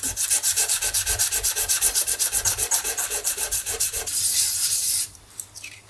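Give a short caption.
Silver bezel wire being sanded flat on sandpaper in quick, rhythmic back-and-forth strokes, levelling its top edge.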